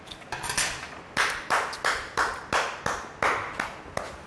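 Hands clapping in a steady rhythm, about three claps a second, a dozen or so in all.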